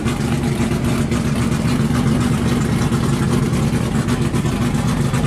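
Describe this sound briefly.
Engine of a drag-prepared early Chevrolet Corvette idling, loud and steady, with no revving.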